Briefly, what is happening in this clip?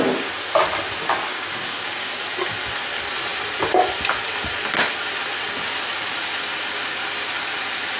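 Onions and aubergine frying in oil in a large stainless steel pot, giving a steady sizzle.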